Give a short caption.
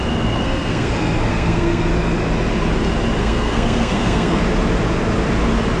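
New York City subway trains at an underground station platform: a steady rumble and hum.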